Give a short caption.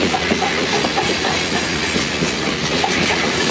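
Amtrak Superliner bi-level passenger cars rolling past close by: a steady rumble of steel wheels on rail with rapid clicking over the rail joints.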